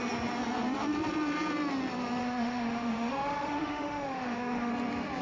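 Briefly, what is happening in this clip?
Radio-controlled racing boats running at speed on the water, more than one motor whining at once, the pitch rising and falling as they accelerate and ease off through the course.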